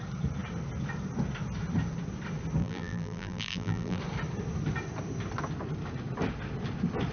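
Narrow gauge steam locomotive running slowly toward the listener: a steady low rumble with scattered clanks and clicks from the wheels on the track, and a brief high hiss about three and a half seconds in.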